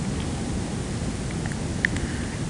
Soundscapes > Nature
Wind in the Mexican Desert. Recorded on a Zoom H2N